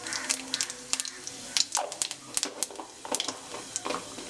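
Cumin seeds sizzling and crackling in hot oil in a wok, with sharp irregular pops several times a second.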